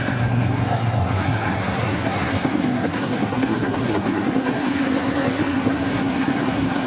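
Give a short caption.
Double-stack intermodal train passing close by, led by BNSF GE C44-9W diesel locomotives.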